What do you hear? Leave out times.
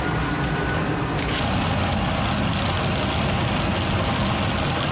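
Water boiling hard in a stainless steel pot.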